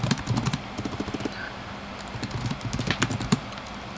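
Typing on a computer keyboard: two quick runs of keystrokes with a pause of about a second between them, the second run ending a little before the end.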